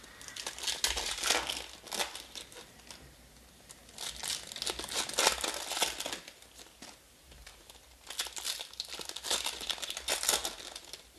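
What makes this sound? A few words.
card pack wrapper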